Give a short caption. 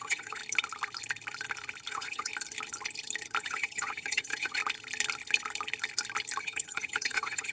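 Steady trickling and dripping of water, a dense patter of small drops that keeps on without a break, over a faint steady hum.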